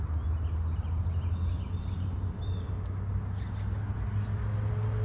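Steady low hum of a bass boat's electric trolling motor, going slightly higher near the end, with birds chirping now and then.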